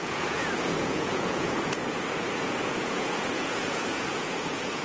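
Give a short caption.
Surf breaking and washing up on a sandy beach.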